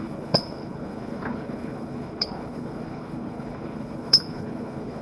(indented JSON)
{
  "title": "Trakai, Lithuania, on a lake shore",
  "date": "2018-06-03 12:30:00",
  "latitude": "54.65",
  "longitude": "24.93",
  "altitude": "145",
  "timezone": "Europe/Vilnius"
}